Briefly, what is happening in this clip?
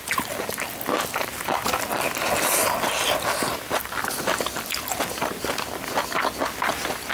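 Close-miked chewing and biting: a person eating rice and spicy fried beef lung by hand, with irregular wet mouth clicks and small crunches.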